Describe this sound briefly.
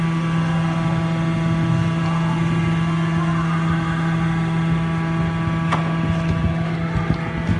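A steady droning hum, one low tone with many higher tones stacked above it, unchanging throughout.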